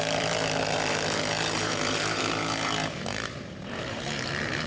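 Racing quad engines from the over-450cc class running hard at high revs on a dirt track, one steady engine note. About three seconds in the sound cuts off suddenly and comes back fainter and more mixed.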